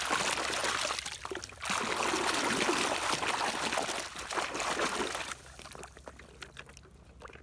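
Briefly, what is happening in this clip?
Water sloshing and splashing as a muddy plastic toy auto rickshaw is swished and rubbed clean by hand under water. It comes in bursts.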